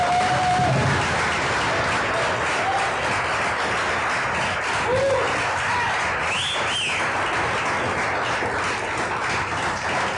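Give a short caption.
Audience applauding steadily.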